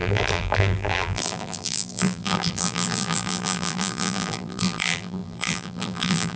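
Ratchet wrench clicking in quick, faint runs as a bolt is run down to draw the crankcase cover onto a Briggs & Stratton engine. The clicking starts about two seconds in, with a few louder clicks near the end.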